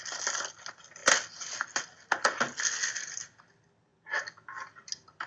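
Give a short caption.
Cardboard hobby box being opened and its shiny foil trading-card packs pulled out and handled: rustling and crinkling in irregular bursts, with sharp clicks and brief lulls.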